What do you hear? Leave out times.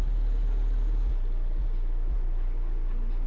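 Very loud deep bass played through a car audio system's 18-inch subwoofers, a 40,000-watt build running at about 32,000 watts.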